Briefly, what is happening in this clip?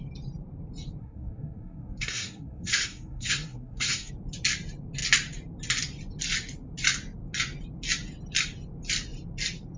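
Garlic, salt and pepper shaker shaken out.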